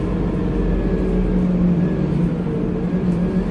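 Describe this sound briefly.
Interior sound of a Scania K230UB bus on the move: its five-cylinder diesel engine and ZF automatic gearbox running under way, with a steady drone whose pitch shifts several times as the engine speed changes, heard from inside the passenger cabin.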